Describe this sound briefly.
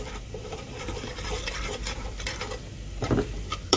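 Metal spoon stirring and scraping in a stainless steel pot, clinking against its side in quick runs of taps. Underneath is a faint sizzle of crushed garlic and spices frying in oil, being stirred so the garlic does not burn.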